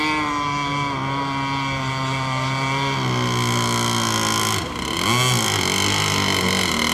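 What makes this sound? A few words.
RC boat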